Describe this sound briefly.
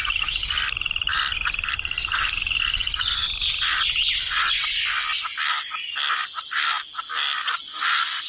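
Pond frogs croaking in a dense, continuous chorus.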